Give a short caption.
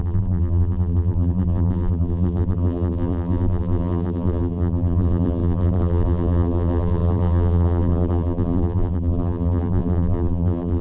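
A car driving at a steady pace: a continuous low rumble of road and wind noise that holds even throughout.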